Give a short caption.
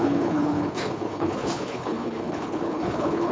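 Diesel engine and drivetrain of a 2015 Hino Blue Ribbon II non-step city bus, heard from inside the cabin while it drives.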